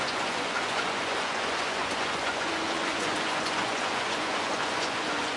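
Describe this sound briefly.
Steady downpour of rain falling on open ground, an even hiss that holds at one level throughout.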